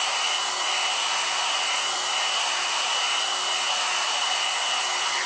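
Handheld hair dryer blowing steadily: a loud, even rush of air with a faint high steady whine from its motor.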